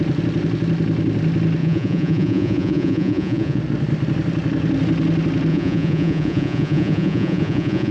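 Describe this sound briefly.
Ducati Panigale V2's 955 cc Superquadro V-twin running through an Akrapovic exhaust while being ridden, holding fairly steady revs.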